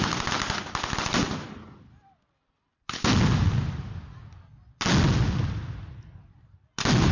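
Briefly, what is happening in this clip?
A street 'batteria' of firecrackers going off at ground level in rapid strings of bangs.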